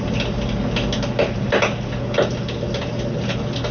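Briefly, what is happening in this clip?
Small wood campfire crackling.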